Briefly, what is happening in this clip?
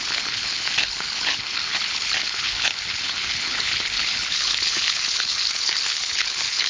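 A thick wagyu steak sizzling steadily in a skillet over a wood fire, with a few sharp pops along the way.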